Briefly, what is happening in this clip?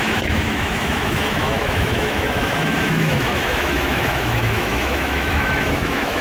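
Motorboats running past at speed, including a Coast Guard response boat and a jet ski, with their wakes washing and wind buffeting the microphone as a steady noisy rush.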